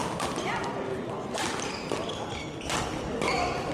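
Badminton rally: rackets striking the shuttlecock in several sharp hits about a second apart, echoing in a large sports hall, with short high squeaks of shoes on the court floor.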